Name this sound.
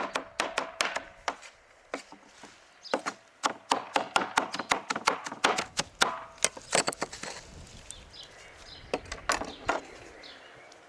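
chopping and water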